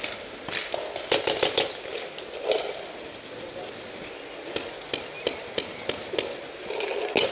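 Paintball marker firing: a short burst of softer pops about a second in, then near the end a rapid loud string of shots, several a second, from a Planet Eclipse Geo2 marker.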